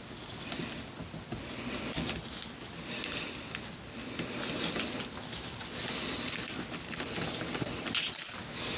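Light metallic clicks and rustling from a socket on an extension being turned on a band-type piston ring compressor clamped around the pistons of a Honda Rebel 250 engine, as the clamp is adjusted. The sharpest click comes about one and a half seconds in, with a run of clicks near the end.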